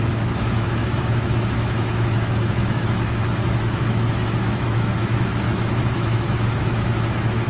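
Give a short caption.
A steady low mechanical hum with a strong, even drone and a faint hiss above it, unchanging in level.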